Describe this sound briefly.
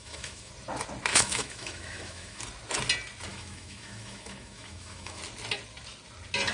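Metal tongs clicking and scraping against an air fryer basket while chicken wings are turned over: scattered separate knocks.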